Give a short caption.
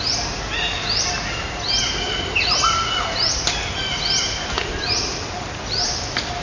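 Forest ambience.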